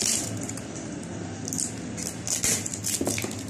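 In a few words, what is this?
plastic wrapping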